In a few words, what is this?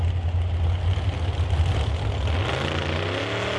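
race car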